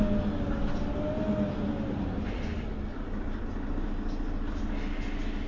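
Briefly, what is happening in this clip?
Mercedes-Benz Citaro facelift city bus standing with its diesel engine idling steadily.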